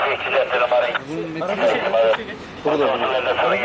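Only speech: people talking at close range.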